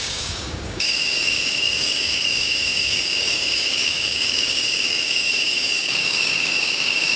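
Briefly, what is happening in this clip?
B-1B Lancer's jet engines running.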